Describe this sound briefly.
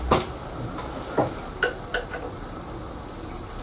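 Light, irregular clicks and taps of a wrench and an oil filler screw, about a dozen ticks spaced unevenly, as the screw is refitted over a fibre washer and tightened.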